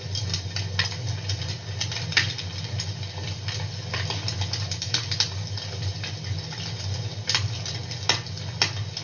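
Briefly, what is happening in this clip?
Wood fire crackling in a fireplace: irregular sharp pops and snaps over a steady low rumble.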